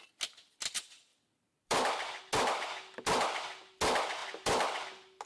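A SIG Sauer SP2022 9 mm pistol: the magazine is seated and the slide racked with a few quick metallic clicks, then five rapid shots about 0.7 seconds apart, echoing in an indoor range.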